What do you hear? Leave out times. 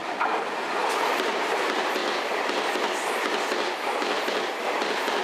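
Meitetsu limited express electric train running through the station.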